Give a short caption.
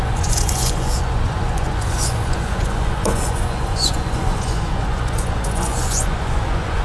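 A kitchen knife cutting spring onion: a few sharp taps of the blade on a wooden chopping board and short scraping slices through the green stalks, over a steady low hum.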